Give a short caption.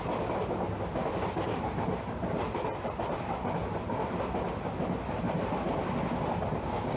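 Janshatabdi Express passenger coach running at high speed: a steady, loud rumble of steel wheels on rail with a continuous clickety-clack of wheels over the rail joints.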